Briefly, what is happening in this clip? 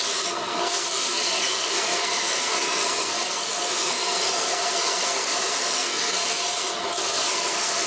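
Spray gun on an air hose hissing steadily as it sprays water-based white-tinted sealer onto maple cabinet panels, with the steady whine of the air supply underneath. The hiss breaks off briefly a few times as the trigger is released between passes.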